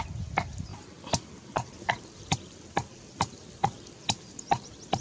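Pestle pounding in a small mortar: a steady series of sharp knocks, about two to three a second.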